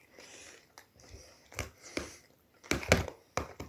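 Close-up mouth sounds of chewing a mouthful of pasta salad, with a few sharp clicks and knocks of a fork against a plastic food tub in the second half.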